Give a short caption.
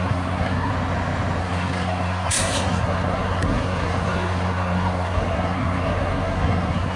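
Diesel engines of a stabled Loram rail grinding train idling with a steady low hum. A few short hisses of air are released from the brake system.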